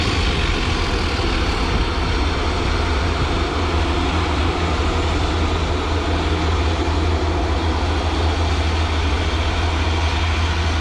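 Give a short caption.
Dornier 328's twin turboprop engines and propellers running steadily at taxi power, a low even drone with a hum underneath.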